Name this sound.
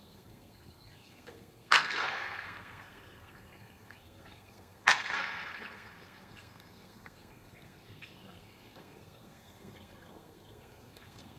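dog, pistol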